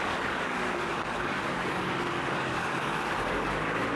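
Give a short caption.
Heavy rain pouring down on a wet street, a steady hiss throughout.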